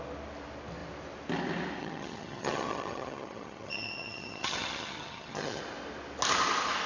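Badminton rackets striking a shuttlecock in a doubles rally: five sharp hits about a second apart, each echoing in the hall. A brief high squeak comes midway.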